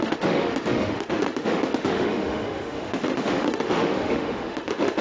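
Fireworks display going off: clusters of rapid sharp bangs and crackles, at the start, about a second in, again around three seconds and near the end, over a steady rumbling wash of bursts.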